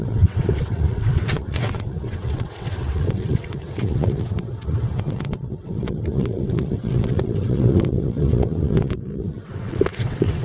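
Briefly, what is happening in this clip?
Fishing setline being hauled up by hand out of an ice hole.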